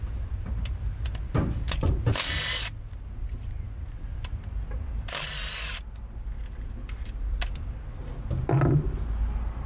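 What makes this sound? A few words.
impact wrench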